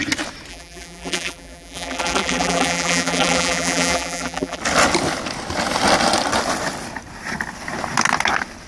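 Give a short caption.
Small handling noises: scattered clicks and taps.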